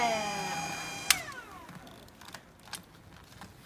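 Cell phone jammer whining steadily from its cooling fan until a click about a second in switches it off. The whine then falls away in pitch over half a second as the fan spins down.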